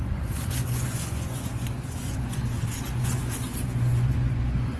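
Dry leaves and grass rustling in short, scattered crackles under a puppy's paws as it scrambles after a dangled plush toy, over a low hum that swells and fades.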